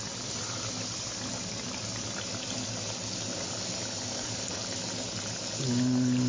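Cronut dough rounds deep-frying in hot oil: a steady sizzling hiss with a small pop about four and a half seconds in. Near the end a brief low hum, about a second long, sits over the sizzle.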